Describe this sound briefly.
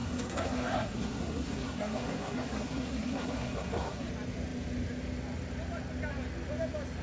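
Construction machinery engines running steadily under workers' voices.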